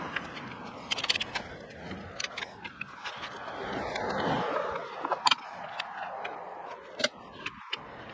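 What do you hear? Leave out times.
Click-type torque wrench tightening a car's wheel lug nuts to 140 Nm: short, sharp metallic clicks now and then as the wrench ratchets and releases at its set torque, over a faint background hiss that rises and falls.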